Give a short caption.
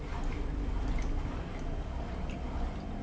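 A wooden spatula stirs flour into milk and egg yolks in a saucepan: faint wet stirring with a few light clicks against the pan.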